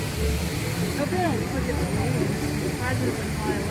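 People talking indistinctly in the background, short stretches of voices scattered through, over a steady low outdoor rumble.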